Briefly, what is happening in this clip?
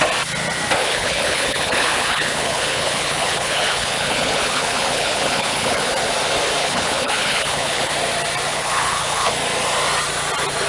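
Pressure washer running and spraying: a steady hiss over the hum of its motor.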